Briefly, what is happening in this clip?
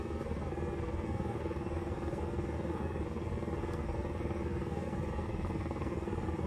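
Girder launcher's machinery running steadily: an even engine drone with steady humming tones.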